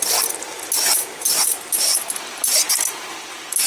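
Metal ladle scraping and clinking against the soup pot in about ten short strokes at an uneven pace, as foam is skimmed off simmering beef broth.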